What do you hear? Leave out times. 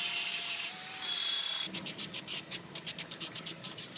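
A small power sander running in short bursts on a steel bed brace, stopping and restarting, prepping the part.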